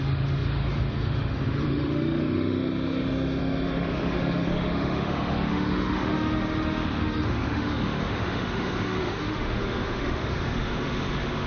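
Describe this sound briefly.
Siemens Combino tram pulling away from a stop, its motors whining upward in pitch as it gathers speed, over steady road traffic noise.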